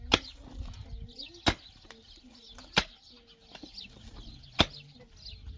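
A hand digging tool striking stony, rocky ground: four sharp hits, about one and a half seconds apart.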